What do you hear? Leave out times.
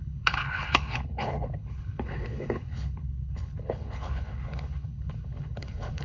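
Hands handling a metal watch tin and pulling at its foam insert: faint scraping and rustling with a few small clicks, over a steady low hum.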